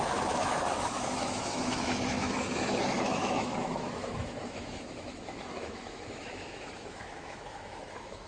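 Water gushing from a solar-powered tubewell's discharge pipe and splashing into a concrete channel, growing steadily fainter. A short sharp noise sounds near the end.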